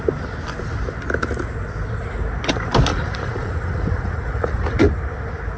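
Low steady rumble with two sharp knocks about two seconds apart, as the BMW i3's doors are handled and its rear-hinged back door opened.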